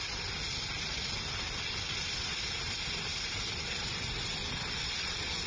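Canadair water-bombing aircraft's twin turboprop engines running, a loud, steady noise.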